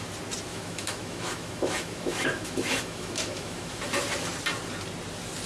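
Light scratches and taps of hands marking a curve on folded Ankara fabric with a tape measure, about a dozen irregular short strokes, over a faint steady low hum.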